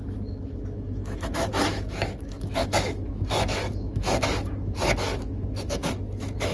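A small paring knife slicing through ripe tomatoes on a wooden cutting board: a quick, irregular run of short cutting strokes that starts about a second in.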